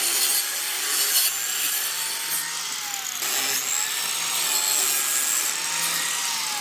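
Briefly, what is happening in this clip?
Combination planer-thicknesser running with a steady hum as its cutter head planes boards and throws out wood chips.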